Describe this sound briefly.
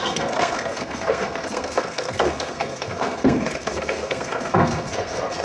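Several lambs sucking milk from the teats of plastic multi-teat feeder buckets: continuous slurping and sucking.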